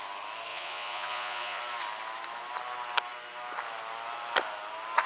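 A steady mechanical hum whose pitch wavers slightly. Two brief sharp clicks come in the second half.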